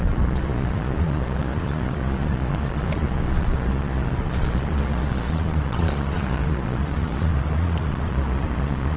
Recorded at the back entrance to the center for the arts at Muhlenberg College. Recorded at 1:50 pm using a Sony Zoom recorder.